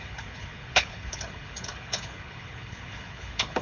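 Scattered sharp metal clicks of a small wrench on the carburetor's mounting nuts as they are snugged down against the intake manifold, over a low steady hum.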